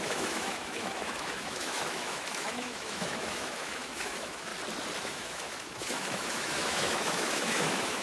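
Shallow sea water sloshing and splashing around the legs of someone wading through it, with small waves lapping; it grows louder about six seconds in.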